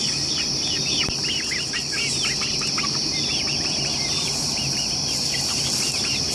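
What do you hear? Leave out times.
Young chickens, about two months old, settling on their roost, peeping and trilling in many short, falling calls, with a steady high-pitched drone behind them.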